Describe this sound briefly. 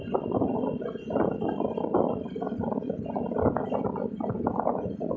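Road and cabin noise inside a moving car, with a continual irregular rattling and scraping, as picked up by a dashboard-mounted phone.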